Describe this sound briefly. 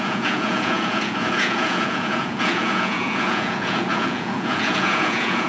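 A steady mechanical drone with a faint held whine, unchanging throughout, with a few soft knocks over it.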